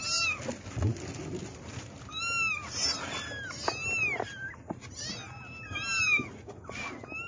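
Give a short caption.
A litter of young kittens mewing over one another, many short high-pitched mews that rise and fall in pitch, calling for their mother.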